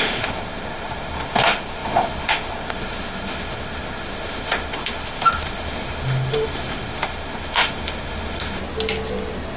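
Scattered plastic clicks and taps from a handheld scan tool's plastic housing being handled and pried at its seam to release the case clips, with two louder knocks about one and a half seconds in and near the eight-second mark.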